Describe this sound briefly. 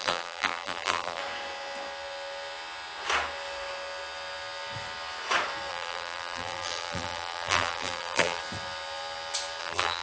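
Table tennis ball clicking sharply off the bat and table in quick succession as backhand loops are played against underspin balls.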